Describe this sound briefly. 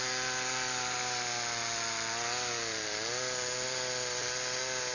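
Homelite two-stroke chainsaw running at high revs while cutting firewood logs, its engine pitch sagging over and over as the chain bites into the wood and rising again as it frees up.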